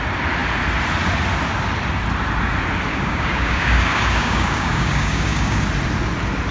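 Steady outdoor background noise: a low rumble under a hiss that swells about three and a half seconds in and then eases.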